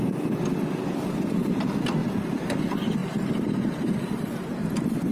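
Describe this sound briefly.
A few sharp metal clicks from a socket wrench turning on a motorbike's oil drain bolt, over a steady low vehicle rumble.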